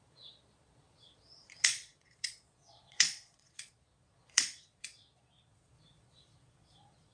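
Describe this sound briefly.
Sharp, irregular clicks of a lighter being struck again and again while marking the fold points on organza ribbon, about a dozen loud ones, with faint bird chirps behind.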